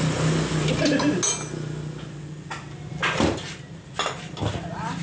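Metal clanking and knocking as a Honda Astrea Grand engine is lowered out of the motorcycle's steel frame, with the engine and loose parts knocking against the frame. There are several knocks, the loudest about three seconds in, over a steady low hum.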